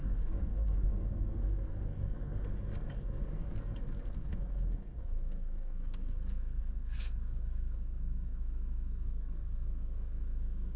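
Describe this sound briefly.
A vehicle driving.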